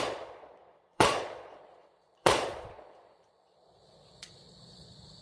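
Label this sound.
pistol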